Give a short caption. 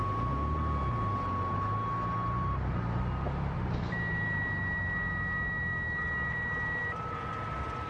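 Radio activation tones for outdoor warning sirens, sent as two-tone sequential pages.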